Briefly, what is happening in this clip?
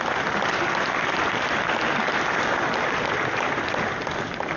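Audience applauding.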